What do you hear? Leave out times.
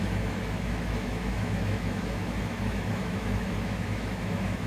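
Room tone: a steady low hum under a faint even hiss.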